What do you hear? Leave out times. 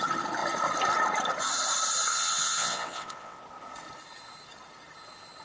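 A scuba diver breathing through a regulator underwater: about five breaths, each a short, sharp hiss on the inhale alternating with a longer rush of exhaled bubbles.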